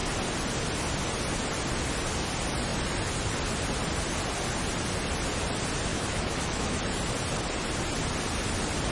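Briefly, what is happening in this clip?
Waterfall and river rapids rushing, a loud, steady wash of falling and tumbling water with no change or break.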